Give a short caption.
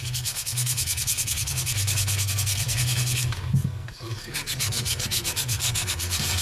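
Sandpaper rubbed by hand in rapid back-and-forth strokes over a guitar headstock, sanding away the old finish on the headstock face. The scraping runs on with several brief pauses.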